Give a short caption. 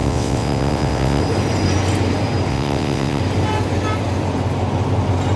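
Commuter train passenger coaches rolling slowly past at close range as the train comes into a station: a steady rumble of wheels on rail with a low hum, and a few brief faint high squeals.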